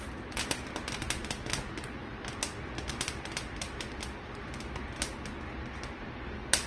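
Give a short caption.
Metal tongs clicking and ticking against gas-stove grates while charred poblano peppers are turned over the burner flames. The clicks are sharp and come at irregular times, a few loud ones standing out, over a steady low background noise.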